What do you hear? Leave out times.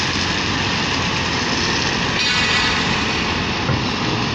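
Scania lorry's diesel engine running as it hauls a loaded low-loader away.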